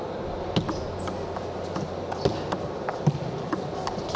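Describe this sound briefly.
Table tennis rally.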